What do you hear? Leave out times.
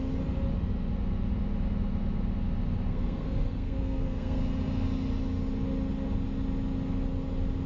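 Volvo EC220 excavator's diesel engine running steadily, heard from inside the cab as a constant low drone.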